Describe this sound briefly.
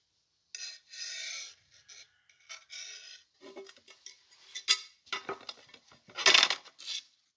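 Steel chainsaw guide bar scraping and clinking against a board in a run of short, irregular strokes.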